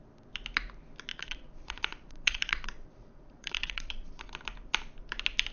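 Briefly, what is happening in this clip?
Typing on a mechanical keyboard: keystrokes clacking in short irregular bursts, with brief pauses between them.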